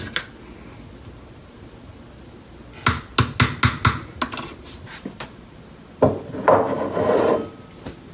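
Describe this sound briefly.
Kitchen work at a countertop: scattered knocks, taps and clinks on a ceramic mixing bowl and counter, some taps ringing briefly.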